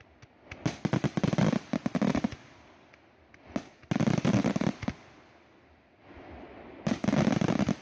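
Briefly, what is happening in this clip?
Aerial fireworks display.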